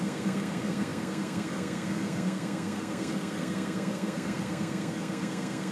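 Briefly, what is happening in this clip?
Steady cockpit noise inside a Cessna Citation Excel twin-turbofan business jet on final approach: a constant rush of airflow and engine noise with a steady low hum.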